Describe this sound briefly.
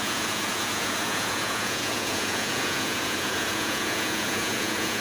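Flour mill running: a loud, steady machine noise with a faint hum in it.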